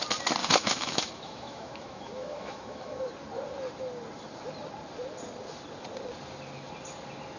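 A pigeon tangled in fishing line beats its wings against the ground in a rapid burst of flapping for about a second and a half near the start. A few short, low bird calls follow.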